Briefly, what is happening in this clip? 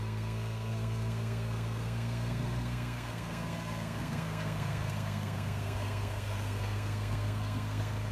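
Go-kart engine running while driving along.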